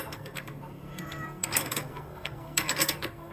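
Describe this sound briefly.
Hand wrench working a bicycle wheel's axle nut: irregular sharp metallic clicks and taps, some in quick clusters, as the nut is turned and the wrench is repositioned.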